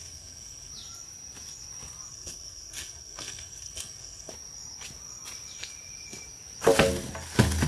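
A steady high-pitched insect drone with faint footsteps on soil. Near the end come two heavy knocks as a wooden pole carried on the shoulder is dropped onto the ground beside the pit.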